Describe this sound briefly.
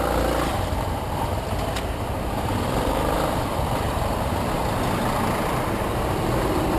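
Yamaha Lander 250's single-cylinder engine running under way through city traffic.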